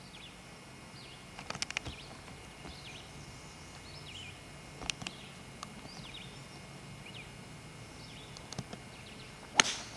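A golf club striking a teed-up ball on a tee shot: one sharp crack about nine and a half seconds in, over steady tape hiss with faint bird chirps.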